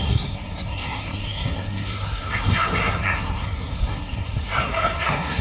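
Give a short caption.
Short, high, gliding chirps and whimpering, yipping animal calls, recurring.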